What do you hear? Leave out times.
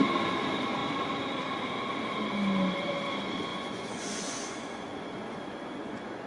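DB Class 430 electric multiple unit braking to a stop.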